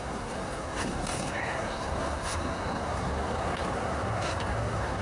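Hydraulic floor jack being worked under a wooden deck beam: a few scattered sharp clicks and light knocks over a steady outdoor background, with a low hum coming in near the end.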